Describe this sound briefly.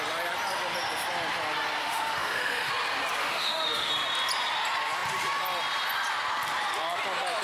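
Tournament-hall din from several volleyball courts at once: many voices talking and calling over one another, with sneakers squeaking on the sport-court floor and the thuds of volleyballs being hit.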